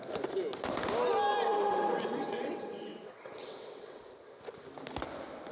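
A few sharp knocks of a board hitting the concrete floor about a second in, followed by a loud drawn-out shout that falls in pitch; another single knock comes near the end.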